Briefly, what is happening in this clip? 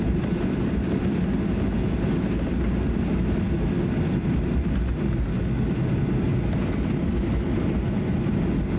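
Cabin noise of a Boeing 737-800 taxiing, its CFM56 turbofans running at low taxi thrust: a steady, even rumble and hum with no change in pitch.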